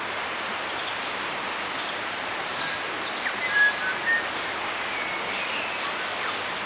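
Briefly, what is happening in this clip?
Steady outdoor background hiss with birds calling over it.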